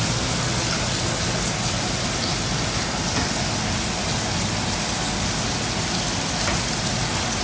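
Steady room noise: an even hiss with a low hum underneath and a couple of faint ticks.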